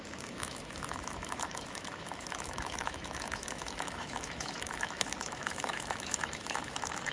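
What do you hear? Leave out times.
Hot water poured in a thin stream onto coffee grounds in a paper filter: a steady trickling splash with small crackling ticks as the grounds wet and bubble.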